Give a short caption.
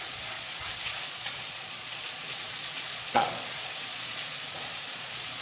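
Thick spice masala sizzling in oil in a metal kadai as a spatula stirs and scrapes through it; the masala has been fried until the oil separates.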